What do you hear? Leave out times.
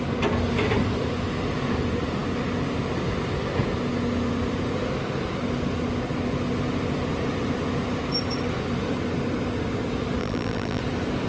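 Volvo EC210BLC excavator's diesel engine running steadily under load while the boom, arm and bucket are worked.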